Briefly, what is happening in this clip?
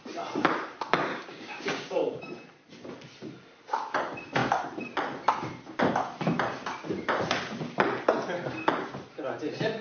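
Table tennis rally: the ball clicking back and forth between the rubber bats and the Cornilleau 740 table in quick runs, with a couple of brief lulls between points.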